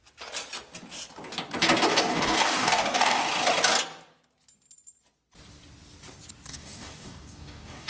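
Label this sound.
metalworking tools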